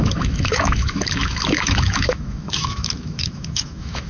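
Water splashing and dripping as a small toman snakehead is let go by hand over the side of a boat: a run of short, irregular splashes in the first half, then scattered drips, with one sharp tap near the end.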